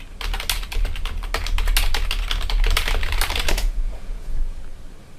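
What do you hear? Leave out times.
Rapid typing on a computer keyboard.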